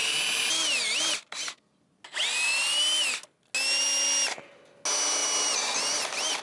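DeWalt cordless drill running in four bursts of motor whine, driving screws into the steel bracket on the wooden gate post and drilling into the gate's steel rail. The pitch rises as the trigger is squeezed and dips as the motor loads, and each burst cuts off abruptly.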